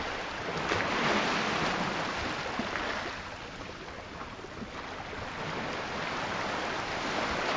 Soundscapes > Nature
Tingloy lagoon atmosphere. I made this recording in the morning, at a place called The Lagoon by the inhabitants, on the western coast of Tingloy, a small island in Batangas Province, in the Philippines. One can hear gentle waves and wavelets lapping the rocky coast, while some fishermen using small motorboats (outrigger canoes called Bangka) will approach at #5:30, and pass by in front of me a few seconds later. Recorded in August 2025 with a Zoom H5studio (built-in XY microphones). Fade in/out applied in Audacity.